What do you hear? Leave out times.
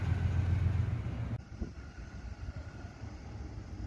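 Diesel-electric locomotive 8007 (a KiwiRail DXR) departing under power.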